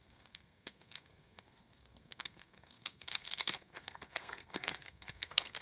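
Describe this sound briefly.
A waxed-paper trading-card pack wrapper being torn open and crinkled by hand: a few single crackles.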